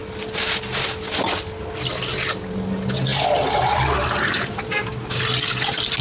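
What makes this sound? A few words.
pouring water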